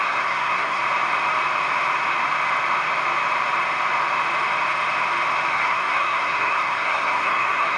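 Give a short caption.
Heat gun running steadily on its cool setting: an even blowing whir aimed at the VW Type 3 engine's cooling-flap thermostat, cooling it so that it contracts and the flaps close.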